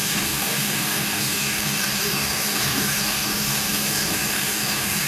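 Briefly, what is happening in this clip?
Fill valve refilling a 1995 Mansfield Alto toilet tank after a flush, with the lid off.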